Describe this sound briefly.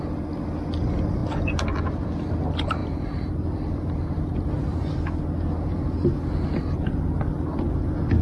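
Steady low mechanical hum, like a running engine.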